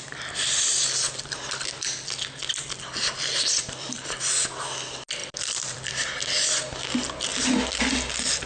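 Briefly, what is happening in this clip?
Close-miked person chewing and biting food, with crunches and wet mouth sounds in irregular bursts.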